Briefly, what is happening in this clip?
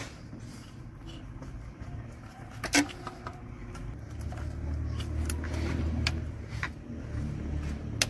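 Plastic electrical connectors being pushed by hand onto common-rail diesel injectors, giving several sharp clicks spread over the stretch.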